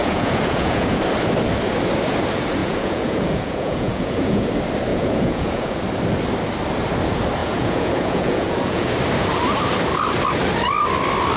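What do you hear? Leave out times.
Steady surf washing on the beach.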